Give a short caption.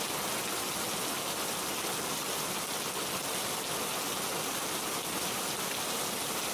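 Steady rain: an even, unbroken hiss with faint scattered drop ticks.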